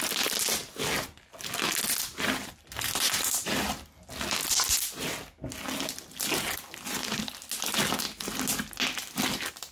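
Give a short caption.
Hands kneading and squeezing a crunchy slime mixed with small beads, giving irregular bursts of crackling and crunching with short pauses between squeezes.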